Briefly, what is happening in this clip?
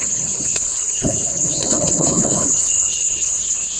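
Steady high-pitched drone of insects, crickets or similar.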